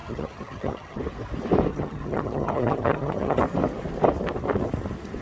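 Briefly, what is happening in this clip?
Car engine pulling away.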